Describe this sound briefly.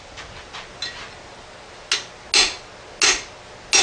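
Sharp metal-on-metal clanks and clinks at a cast-iron bench vise as the vise handle is worked and a freshly bent steel rod and a sheet of metal are handled against it: about a dozen separate knocks.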